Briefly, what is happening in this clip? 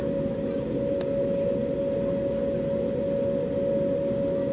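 Steady cabin noise inside an Airbus A321neo taxiing in after landing: an even rumble from the idling engines and air conditioning, with a steady hum, and a few faint clicks.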